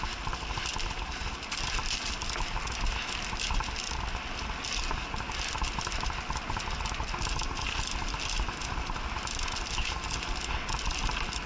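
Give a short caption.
Mountain bike ridden fast over a bumpy forest dirt trail: continuous rattling and clicking of the bike over the bumps, over a steady low rumble of tyres on the ground.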